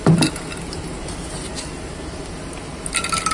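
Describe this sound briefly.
Ice cubes clinking in a glass tumbler.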